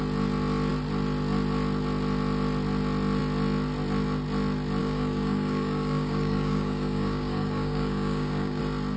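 IFB Diva Aqua MXS 7010 front-load washing machine running with a load in the drum. It makes a steady mechanical hum of several held tones over a rumble, which the owner calls terribly loud. He puts the noise down to its conventional, non-inverter motor.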